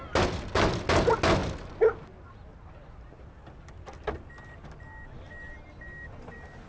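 Knocking on a wooden gate: four quick knocks and a fifth a moment later. A few seconds in, a car door unlatches and the taxi's door-open warning chime starts beeping, about twice a second.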